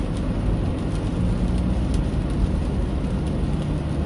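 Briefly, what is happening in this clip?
Steady rain heard mostly as a deep, even rumble.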